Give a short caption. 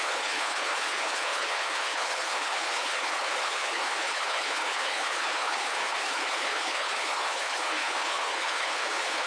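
Rushing water of a forest river, a steady, unbroken sound.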